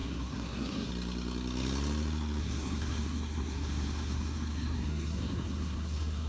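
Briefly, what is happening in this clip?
Dynahoe backhoe's engine running under load as the machine drives off.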